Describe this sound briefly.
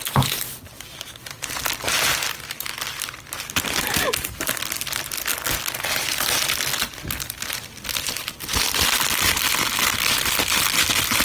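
Plastic packaging crinkling and rustling as a clear plastic mailer bag is opened and plastic-wrapped items are taken out.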